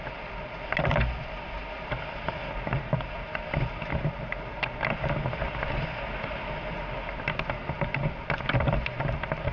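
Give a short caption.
BMW F650GS Dakar motorcycle's single-cylinder engine running steadily on a rough gravel track, under the knocks and rattles of the bike going over bumps.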